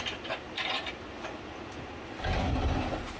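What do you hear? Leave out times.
Steel bench vise being handled: light metallic clicks and ticks from its handle and fittings.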